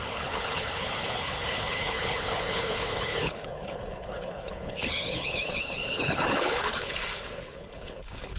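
A motor running loudly with a wavering whine, its pitch dropping away about six and a half seconds in.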